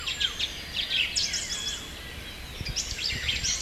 Gmina Wąwolnica, Polen - excerpt of bird concert
a very multifacetted concert by birds in the early morning
Łąki, Poland